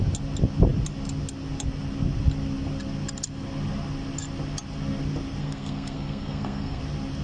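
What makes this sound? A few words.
wrench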